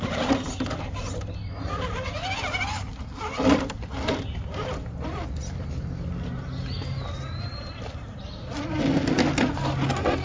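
Electric motors and geartrains of 1/10-scale Axial RC rock crawlers running with a steady low drone that shifts in pitch as they crawl over rock, with scattered knocks and scrabbles of tyres and chassis on stone; a bit louder near the end.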